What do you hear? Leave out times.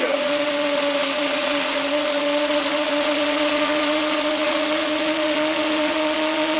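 Bedini-Cole style window motor with a magnetically levitated rotor running at speed: a steady hum whose pitch creeps slowly upward as the rotor keeps gaining speed.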